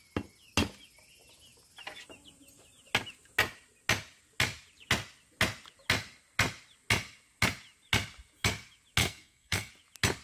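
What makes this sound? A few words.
tool strikes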